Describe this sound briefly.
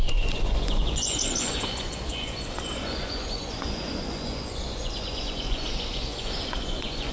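Several small songbirds singing in woodland, with repeated fast high trills and chirps throughout.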